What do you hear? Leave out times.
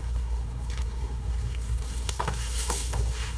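Egg toast sizzling in a nonstick frying pan, with a metal spatula scraping and tapping against the pan now and then over a steady low hum.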